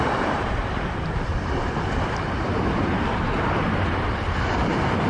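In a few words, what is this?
wind and waves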